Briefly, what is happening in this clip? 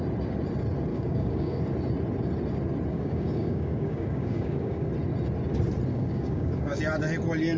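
Steady engine and tyre noise inside a vehicle's cab cruising at highway speed, with a constant hum over a low rumble.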